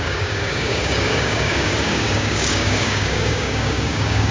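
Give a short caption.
Steady low rumble of passing road traffic.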